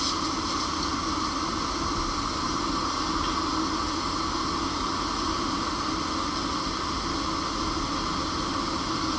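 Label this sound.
background noise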